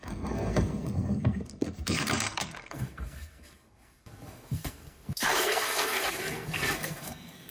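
Water rushing and gurgling in two spells: the first low, the second brighter and hissier, with a quick run of knocks between them.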